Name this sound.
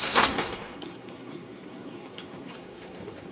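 utensil in pan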